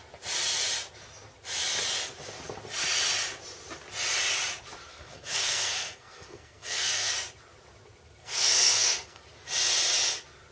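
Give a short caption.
A swim-ring tube being blown up by mouth.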